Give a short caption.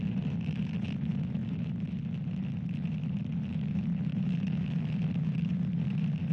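Falcon 9 rocket's nine Merlin 1D first-stage engines at full thrust during ascent, heard from the ground as a steady low rumble with a hiss above it.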